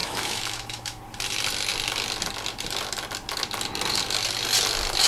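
Small 9 g servos in a foam RC warbird chattering and buzzing as the 6-axis gyro drives the control surfaces to self-level the plane while it is tilted by hand, with a short lull about a second in.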